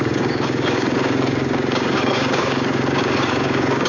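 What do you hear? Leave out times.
ATV engine running close up while riding along a forest trail.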